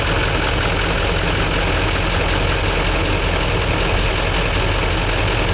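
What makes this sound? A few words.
diesel engine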